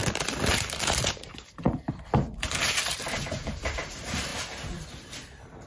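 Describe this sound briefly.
Clear plastic shrink-wrap being peeled and torn off a cardboard box, crinkling and crackling with several sharp snaps.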